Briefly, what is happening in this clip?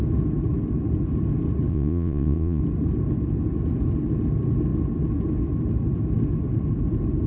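Boeing 737-900ER's CFM56-7B turbofan engines at takeoff thrust, heard inside the cabin: a loud, steady rumble with a constant high hum, through the takeoff roll and liftoff into the climb.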